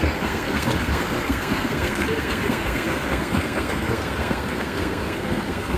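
Freestyle swimmers racing, their kicks and arm strokes churning the water into a steady rushing splash.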